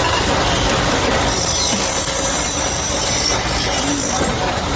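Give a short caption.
Servo-fed CNC circular saw cutting metal pipe into short pieces.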